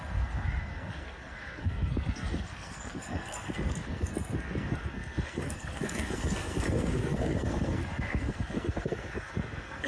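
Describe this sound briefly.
Wind buffeting the microphone in irregular gusts of low rumble over a steady outdoor hiss.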